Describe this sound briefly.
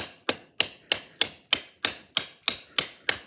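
A Spyderco high-impact ceramic Mule Team blade chopping into wood.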